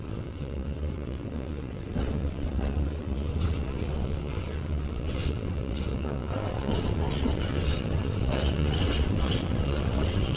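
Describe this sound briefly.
A freight train of tank wagons rolling slowly past, its wheels clicking over the rail joints, with a low diesel engine hum that grows steadily louder as the locomotive draws near.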